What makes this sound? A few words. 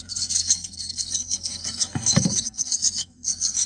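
bird chicks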